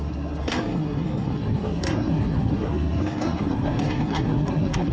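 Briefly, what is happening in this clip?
2020 Bobcat E45 mini excavator's diesel engine running under working load as the machine slews and works its hydraulics, the engine note rising and falling. Several sharp clanks from the working equipment break in.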